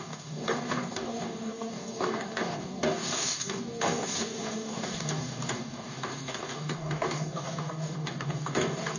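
Rice-flour roti sizzling in mustard oil in a nonstick frying pan, while a wooden spatula presses and scrapes it against the pan with irregular soft knocks.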